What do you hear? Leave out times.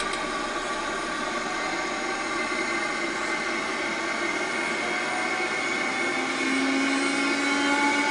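High-speed electric starter generator (the prototype GT50 unit) spinning on a motor test bench.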